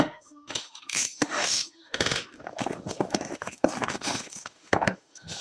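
Trading cards being handled close to the microphone: an irregular run of rustling, crinkling and small clicking noises.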